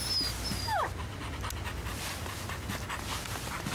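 Small terrier whining: a thin high whine near the start, then a short, steeply falling whine about a second in, followed by scattered light clicks.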